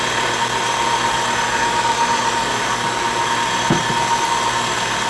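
KitchenAid stand mixer running steadily with a thin whine, its flat beater churning grated carrots into cake batter in a stainless steel bowl. There is a brief knock about three and a half seconds in.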